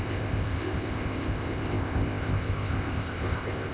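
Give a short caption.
Freight train rolling past, with a steady, loud rumble of wagons on the rails.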